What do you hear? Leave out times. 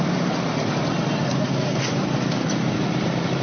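Road traffic passing close by: motorbikes and cars making a steady engine hum, with a few short sharp clicks now and then.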